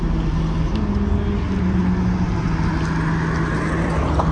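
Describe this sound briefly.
Street traffic: a motor vehicle engine runs steadily.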